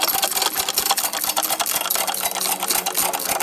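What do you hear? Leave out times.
Low-profile hydraulic floor jack being pumped to lift a car.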